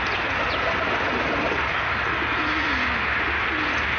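Domestic pigeons cooing: a few low, wavering coos one after another, over a steady background hiss.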